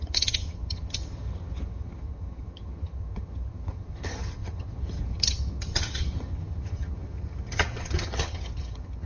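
Plastic shrink wrap on a trading-card box crinkling and crackling under gloved hands in short, scattered bursts, busiest about eight seconds in as the wrap is worked open.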